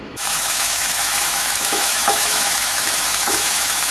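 Chopped onion, green chilli and ginger-garlic paste sizzling in hot oil in a nonstick pan as a spatula stirs them, with a few light scrapes of the spatula. The steady sizzle starts suddenly about half a second in.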